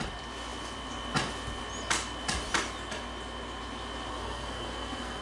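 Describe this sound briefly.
Tarot cards and deck being set down and tapped on a wooden tabletop.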